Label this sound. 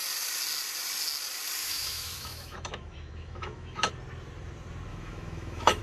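hand saw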